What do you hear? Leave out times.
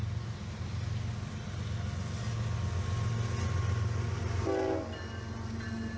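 Norfolk Southern diesel freight locomotive's air horn sounding a multi-note chord.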